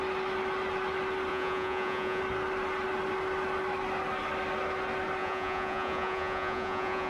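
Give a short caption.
Cooling fan of a Peltier-cooled water loop running steadily, pushing air through the radiator: an even rush of air with a constant hum-like tone and fainter higher tones on top.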